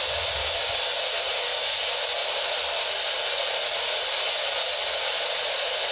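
Steady loud hiss of static, even and unbroken, with no distinct events.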